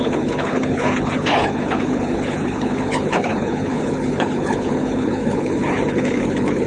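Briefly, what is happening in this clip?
JCB backhoe loader's diesel engine running steadily while its rear bucket digs stony soil and swings to load it, with scattered short knocks and scrapes of the bucket against earth and stones.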